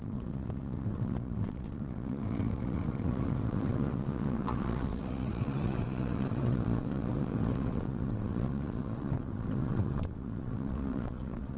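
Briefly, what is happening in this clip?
Car engine and tyre noise heard from inside the cabin, running steadily at road speed on a winding road.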